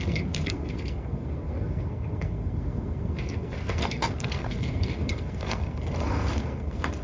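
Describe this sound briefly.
Tuxedo cat eating from a small plastic food tray: irregular bursts of crunching and clicking as it chews, with the tray clicking against the ground as the cat nudges it.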